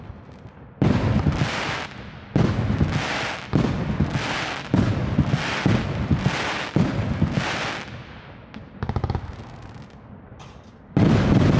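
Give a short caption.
A 36-shot, 2-inch (50 mm) mortar-style firework cake firing.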